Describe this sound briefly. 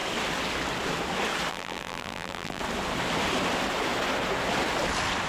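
Sea waves washing in steadily, with wind buffeting the microphone.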